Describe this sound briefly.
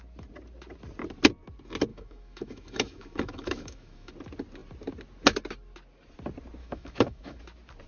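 Plastic centre-console trim on a MK3 Ford Focus RS being prised off with plastic trim tools: many sharp clicks and snaps as the retaining clips pop free, among scraping and rubbing of plastic on plastic.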